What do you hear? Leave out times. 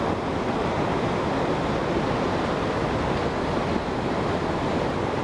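Steady rush of a fast-flowing mountain river over rocks, a constant loud hiss of water, with some wind on the microphone.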